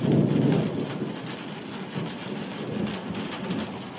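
Thunder rumbling, loudest just after the start and then fading into a weaker, uneven rumble, over the steady hiss of falling rain.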